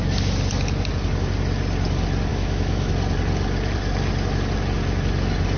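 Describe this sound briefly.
Steady low motor hum, like an engine idling.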